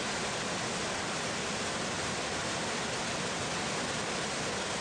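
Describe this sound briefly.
The Gastein waterfall in flood, swollen by snowmelt and heavy rain: a loud, steady rush of white water pouring down the rocks.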